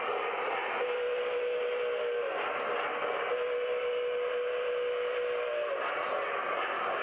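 Two long steam-whistle blasts from the Weaver brass PRR G5's QSI sound system, with a short gap between them. Under them runs the steady rolling noise of O gauge freight cars on the track.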